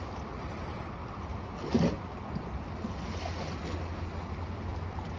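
Steady seaside noise of surf and wind on the microphone, with one brief louder knock about one and a half seconds in.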